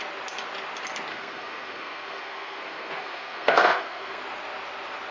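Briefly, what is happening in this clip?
Drill press running steadily while a twist drill bores into a metal bar.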